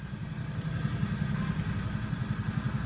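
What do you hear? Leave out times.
Steady low rumble with a fast, even pulse, like a small engine idling.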